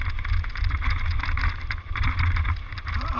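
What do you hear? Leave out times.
Mountain bike clattering and rattling over a rough dirt trail at speed, with wind rumbling on the microphone. The loudness surges and dips with the bumps of the descent.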